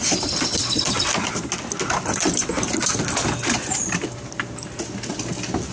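Puppies and a dog at play on a wooden deck: paws and claws scrabbling and pattering on the boards in many quick irregular clicks, with short puppy growls mixed in.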